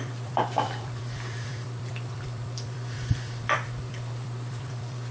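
A few short light clicks and knocks of cups and snack items being handled on a tabletop, over a steady low hum.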